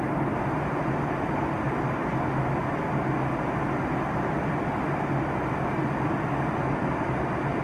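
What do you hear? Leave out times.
Steady jet airliner cabin noise in flight: an even rush of engines and airflow with a low hum underneath, unchanging throughout.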